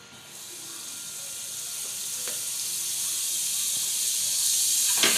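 Butter sizzling as it melts in a hot frying pan, the sizzle starting faintly and growing steadily louder. A short knock near the end.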